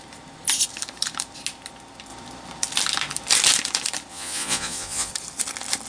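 Foil booster-pack wrapper crinkling as it is torn open by hand: scattered sharp crinkles, with the loudest burst about three seconds in.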